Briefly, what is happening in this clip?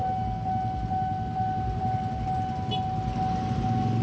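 Level-crossing warning alarm sounding one steady high tone, over the low rumble of many idling motorcycle engines.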